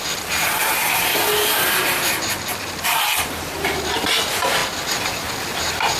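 Pencil scratching along a square as lines are marked out on a recycled-pine board, with a few short, louder scrapes as the square is shifted across the wood.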